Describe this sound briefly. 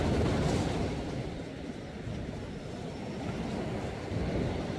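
Sea surf washing onto the shore and drawing back in slow swells.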